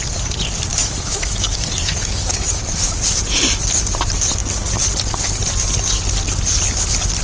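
German shorthaired pointer puppies moving about on grass: faint rustling and scattered small clicks, with one short sliding squeak about three seconds in.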